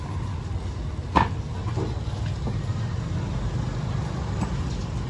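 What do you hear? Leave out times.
Machete chopping into a green coconut.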